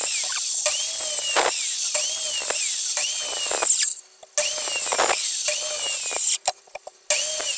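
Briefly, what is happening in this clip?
Handheld electric circular saw running and cutting a wooden board, a high whine with a regular waver, as straight cuts are made to rough a disc out of the board. The sound cuts out briefly several times between cuts.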